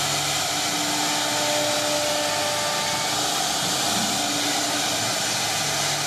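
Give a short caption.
Three-spindle CNC router running as it carves a board: a steady high-pitched hiss and whine from the spindles and cutting.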